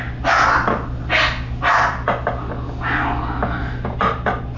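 Dogs playing, making a string of short, separate sounds about every half second to second, with a few sharp clicks near the end, over a steady low hum.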